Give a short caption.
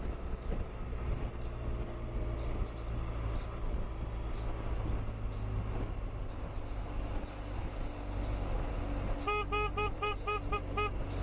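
BMW R1200GS flat-twin engine and wind noise riding at highway speed, a steady low rumble.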